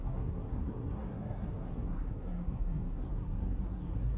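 Steady city-street background noise: a low, even rumble of road traffic.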